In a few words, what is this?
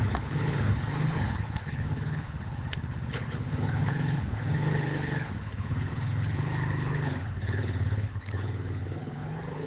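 motorcycle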